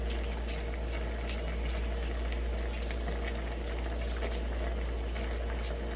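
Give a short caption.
A large stockpot boiling on a gas burner: a steady low rumble with bubbling, and a few faint ticks over it.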